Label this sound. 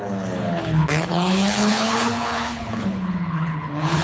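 drift car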